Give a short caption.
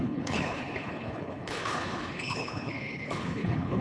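Badminton rally.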